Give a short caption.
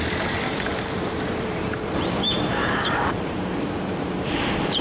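Common kingfisher calling with thin, high notes: a few single calls.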